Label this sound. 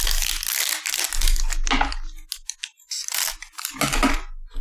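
card pack wrapper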